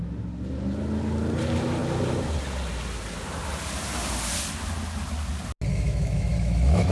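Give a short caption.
A lifted 1970s Ford F-series pickup's engine pulling through mud.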